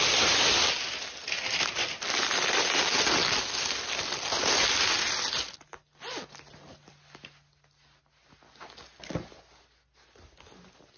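Loud rustling of clothing handled close to the microphone as a fleece-lined robe is pulled on, for about six seconds. It then gives way to softer rustles and light clicks while the buttons are done up.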